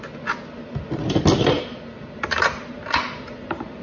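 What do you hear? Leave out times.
A metal hand tool clicking and knocking against the plastic top of a NEOTEC NS892 chainsaw as its spark plug is fitted.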